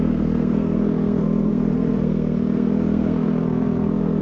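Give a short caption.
Off-road race vehicle's engine heard onboard, running at a steady speed.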